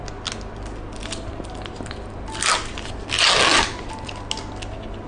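Plastic wrapper of a bottle-shaped ice pop being crinkled and peeled open: scattered small crackles, then a short tear about two and a half seconds in and a longer, louder one right after.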